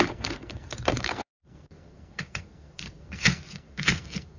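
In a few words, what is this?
slime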